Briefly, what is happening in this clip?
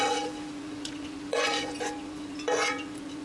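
Fork clinking and scraping against a terracotta bowl, in a series of short, separate strokes, as cooked peppers in sauce are stirred. A steady low hum runs underneath.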